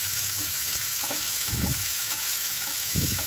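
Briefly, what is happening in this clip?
Chopped onions frying in hot oil in a steel pan, a steady sizzle, stirred with a wooden spatula that knocks against the pan a few times.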